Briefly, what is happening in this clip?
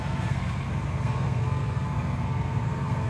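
Concrete mixer lorry's diesel engine running steadily, with a few scrapes and knocks of shovels and rakes working the wet concrete.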